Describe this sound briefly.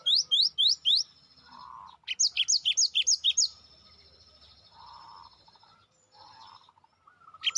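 Cinereous tit (gelatik batu) singing in loud, ringing bursts of fast, repeated sharp notes, each note sweeping downward.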